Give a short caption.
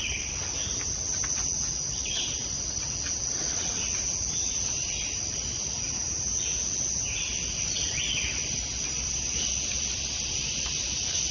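Steady high-pitched insect chorus, unbroken throughout, with faint scattered rustles and ticks beneath it.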